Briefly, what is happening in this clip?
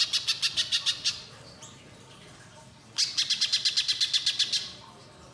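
Little spiderhunter singing.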